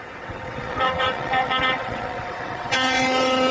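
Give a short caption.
Semi-truck air horns sounding over the running of passing heavy trucks. A long blast opens.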